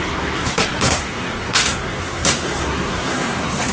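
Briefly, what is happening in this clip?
Cardboard box flaps being pulled open and handled by hand.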